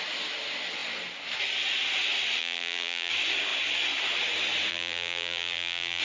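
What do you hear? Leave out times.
Corded electric drill boring into masonry where the floor meets the wall, running continuously.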